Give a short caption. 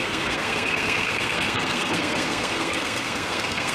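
Model train running along the track, picked up by a camera riding on the train: a steady rolling rumble of wheels on rail with a faint motor whine.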